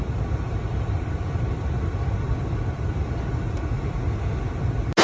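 A low, steady vehicle rumble that cuts off suddenly near the end.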